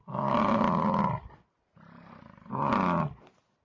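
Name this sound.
gorilla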